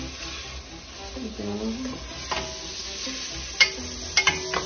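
Rice, diced onion and bell pepper sizzling in hot vegetable oil in a stainless steel saucepan, stirred with a wooden spoon that knocks against the pan a few times in the second half. The rice is being coated in the oil to toast it golden.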